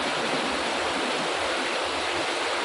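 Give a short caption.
Heavy tropical rain pouring steadily on garden plants and wet paving: a dense, even hiss of drops with no let-up or thunder.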